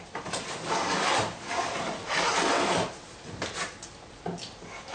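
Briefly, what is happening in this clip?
Stanley No. 50 combination plane with a beading iron cutting a bead along the edge of a wooden board: about five short rasping strokes with brief pauses between them. The iron is new and this is a first test cut.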